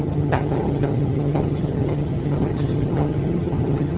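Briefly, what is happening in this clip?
Steady low rumble of the Central–Mid-Levels outdoor escalator running.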